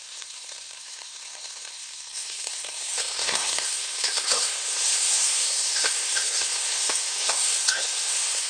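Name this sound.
frying food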